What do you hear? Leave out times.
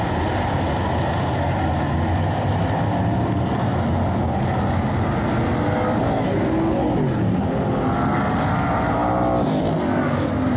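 A field of dirt-track street stock race cars running hard around the oval.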